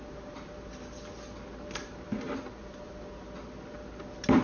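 Hard plastic air-fryer crisper plate being handled: a faint click about two seconds in, a short knock just after it, and a sharp, much louder plastic click-knock near the end as fingers work at a small clip-on protective piece on the plate.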